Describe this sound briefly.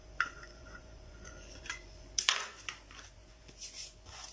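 A knife cutting through a soft sponge cake, its blade tapping and scraping against the serving plate in a series of light clicks.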